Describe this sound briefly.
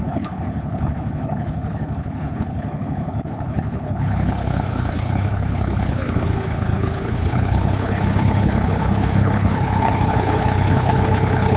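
Mahindra 275 tractor's three-cylinder diesel engine running under load as the bogged tractor tries to pull out of deep mud.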